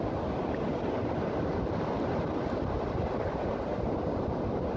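Sea surf breaking and washing up a sandy beach, a steady unbroken rushing, with wind buffeting the microphone.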